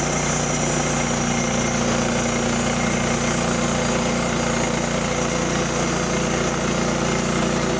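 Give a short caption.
Portable bandsaw mill's petrol engine running steadily under load while its band blade cuts lengthwise through a timber beam, with a continuous high hiss from the blade in the wood.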